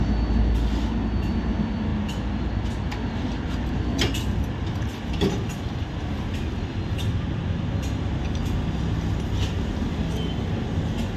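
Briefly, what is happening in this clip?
A steady low engine-like rumble of a running vehicle.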